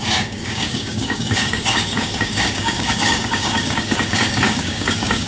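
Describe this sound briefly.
Small wire whisk beating fast in a stainless steel saucepan, its wires rattling and scraping against the metal pan as agar powder is whisked into heating lemon juice.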